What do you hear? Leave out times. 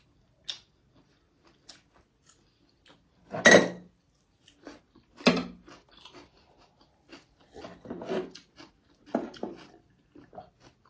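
Close-up eating sounds: chewing and mouth smacks over a meal of pork and buffalo curry with rice, with many small scattered clicks of food and utensils on a plate.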